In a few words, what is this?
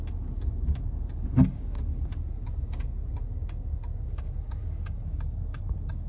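car engine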